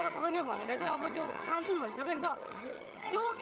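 Speech only: a woman talking steadily, with a brief pause about two and a half seconds in.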